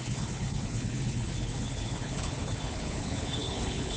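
Steady street-traffic rumble with an even hiss over it, the sizzle of jalebis deep-frying in a wide pan of hot oil.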